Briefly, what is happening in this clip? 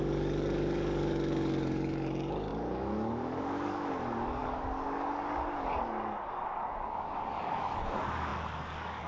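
Porsche Cayenne engine accelerating hard.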